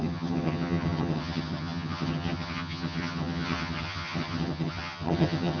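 Wind buffeting the microphone and water rushing and slapping against the hull of a Hobie Tandem Island sailing trimaran running downwind through choppy waves.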